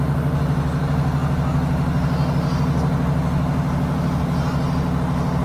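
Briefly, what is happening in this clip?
Cabin of a Class 156 diesel multiple unit at speed: the underfloor diesel engine's steady drone mixed with wheel-on-rail running noise. A few faint high squeals come and go.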